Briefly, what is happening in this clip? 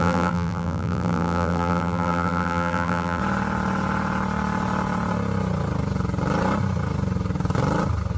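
Motorcycle engine revving. Its pitch climbs, holds and falls back several times.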